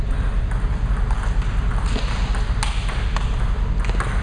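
Table tennis balls clicking off paddles and tables: irregular sharp ticks from play at several tables, over a low steady rumble. The sharpest click comes near the end.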